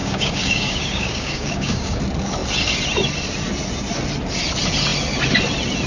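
Steady wind and sea noise aboard a small boat, under a low steady hum.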